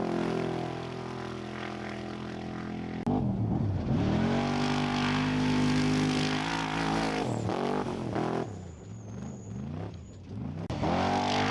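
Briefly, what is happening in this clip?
Trophy Truck Spec off-road race trucks' engines running hard and passing, revving up and down with repeated rises and drops in pitch. The sound comes in several loud swells with quieter dips between them.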